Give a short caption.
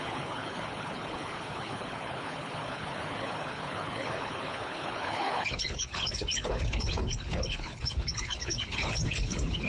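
Strong tornado winds blowing on the microphone of handheld phone footage. The sound starts as a steady rushing noise.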